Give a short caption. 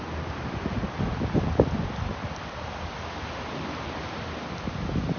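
Small waves breaking and washing up on a sandy, rocky shore, with wind buffeting the microphone in low thumps.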